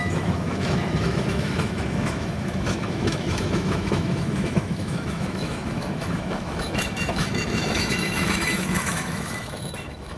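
Narrow-gauge railway cars and a wooden passenger coach rolling past on the rails, their wheels clicking and rattling with brief high squeaks. The sound fades near the end as the last car moves away.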